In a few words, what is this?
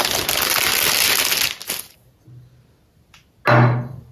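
wrapping paper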